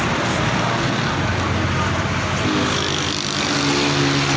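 Road traffic noise: a steady rush of passing vehicles, joined about three seconds in by a steady engine hum.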